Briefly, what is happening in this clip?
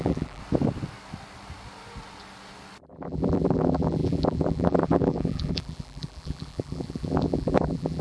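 Wind buffeting a camera microphone outdoors: a loud, rough rumble in several stretches, broken off abruptly by short silences.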